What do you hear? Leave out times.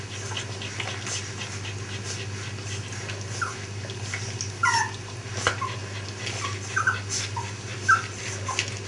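Puppies whimpering.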